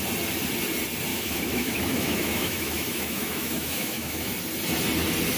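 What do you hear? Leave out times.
Steady rattling, rumbling machinery noise of a truck leaf-spring painting line, with a few sharp metal clanks of the springs.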